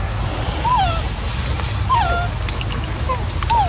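Baby macaque whimpering: four short, thin calls about a second apart, each rising and then falling in pitch, with two close together near the end. A thin high whistle repeats between them over a low rumble.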